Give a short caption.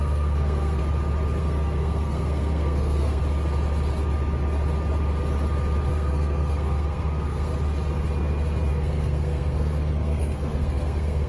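Scania N270UD double-decker bus heard from a passenger seat inside, its rear-mounted diesel engine and ZF automatic gearbox running steadily at road speed with a deep drone.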